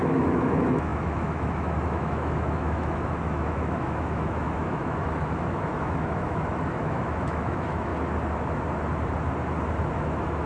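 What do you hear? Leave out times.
Steady roar of a jet airliner in flight heard inside the cabin: engine and airflow noise.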